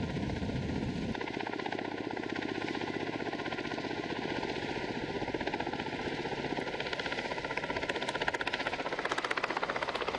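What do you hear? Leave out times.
Kamov Ka-52 attack helicopter flying, its coaxial rotors and turboshaft engines making a continuous loud, rapid rotor chop.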